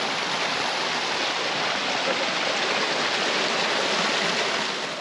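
Running stream water rushing steadily, fading out near the end.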